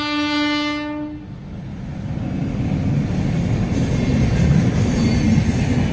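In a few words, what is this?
train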